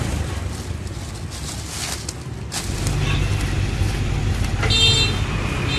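Street traffic: motorbike engines running by, with a short high horn beep near the end.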